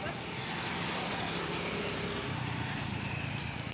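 Outdoor background noise with indistinct voices and a vehicle's low engine hum that grows louder about halfway through.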